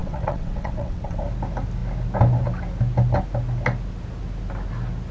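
Light, irregular clicks and taps of small hex drivers and plastic and metal parts being handled on an RC truck chassis during assembly, thinning out about four seconds in.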